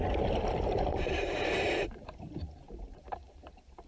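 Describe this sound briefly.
A scuba diver breathing through a regulator, heard underwater.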